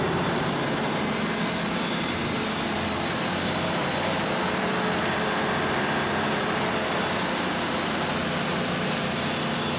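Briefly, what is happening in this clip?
John Deere 6090HF485 turbocharged inline six-cylinder diesel engine of a Magnum MMG320 generator set running at a steady speed.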